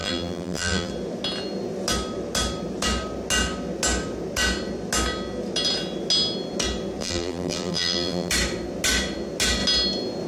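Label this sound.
hammer on anvil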